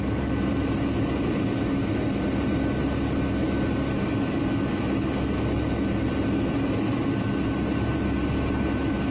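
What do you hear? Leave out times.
Steady cabin drone of a Boeing 757-300 climbing after takeoff: jet engines at climb power and rushing air, with a steady high whine and a low hum running through it.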